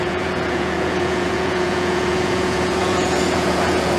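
Steady hum of launch-pad machinery: a constant mid-pitched tone and a lower hum over an even, fan-like rushing noise.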